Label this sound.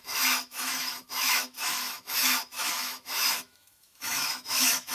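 hand saw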